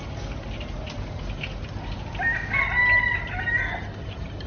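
A rooster crowing once, a single call of a little under two seconds about halfway through.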